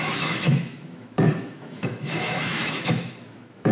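Wooden hand plane shaving the edge of a narrow board, a rasping pass of about a second per stroke, with sharp knocks of the plane on the wood between strokes.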